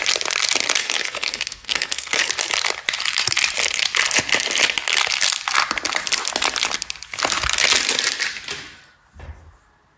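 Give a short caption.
A crinkly plastic soap wrapper being handled and torn open by hand: a dense run of crackling and crinkling with brief pauses.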